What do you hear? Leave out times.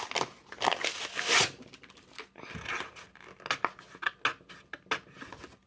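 Cardboard packaging of a Pokémon card box being torn and crinkled by hand.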